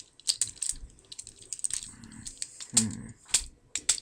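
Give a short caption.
Plastic joints and panels of a Transformers Optimus Prime action figure clicking and snapping irregularly as it is twisted and folded by hand.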